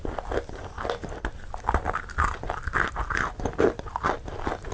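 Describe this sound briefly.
Close-miked crunching and chewing of shortbread cookies spread with a soft paste: an irregular stream of crisp crackles as the biscuit breaks up in the mouth, with a few louder crunches at bites.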